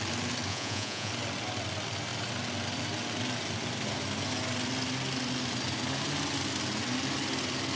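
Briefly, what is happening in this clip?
An engine running steadily with an even, unbroken hum, typical of machinery running at an open-pit jade mine.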